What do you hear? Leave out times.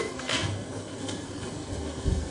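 Water boiling hard in a steel wok over a steady low burner hum, with a few sharp clicks and knocks scattered through.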